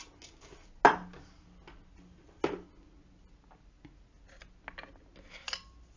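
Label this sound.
pouring milk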